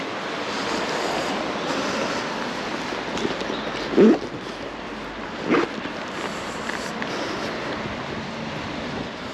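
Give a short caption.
Steady outdoor traffic and background noise in a wet car park.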